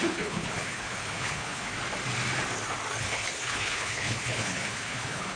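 Pre-1970 slot cars racing around a multi-lane track, their small electric motors giving a steady whir, with people talking in the background.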